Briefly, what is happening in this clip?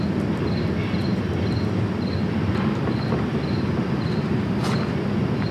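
Evening outdoor ambience.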